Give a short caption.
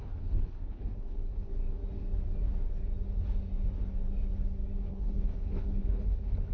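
Tram running along the street, heard from inside the car: a steady low rumble of the wheels on the rails.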